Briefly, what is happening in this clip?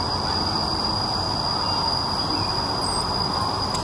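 Insects trilling steadily in one high, unbroken tone over a low, even background noise.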